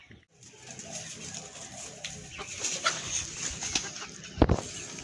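Chickens clucking, with short scraping clicks and one sharp knock about four and a half seconds in.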